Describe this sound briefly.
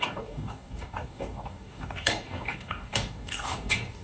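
Close-up eating sounds: biting into and chewing a crunchy hard-shell taco, with many short sharp crackles of the shell.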